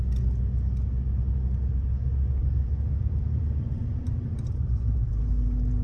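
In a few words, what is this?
minibus engine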